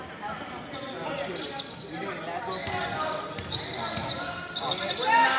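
A basketball bouncing on an indoor court amid indistinct shouts from players and spectators, echoing in a large hall.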